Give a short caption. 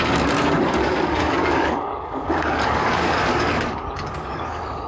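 1/16 Tamiya RC Sherman M4A3E8 model tank running under radio control, its drive making a mechanical whir as it moves and turns.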